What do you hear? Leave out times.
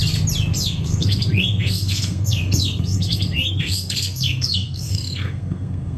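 A caged songbird calling loudly.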